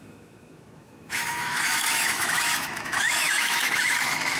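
Toy RC monster truck's electric drive motors and gears whining as it is driven hard and tumbles on grass, starting a little over a second in, the whine rising and falling in pitch with the throttle.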